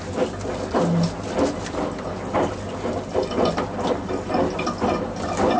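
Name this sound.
water splashing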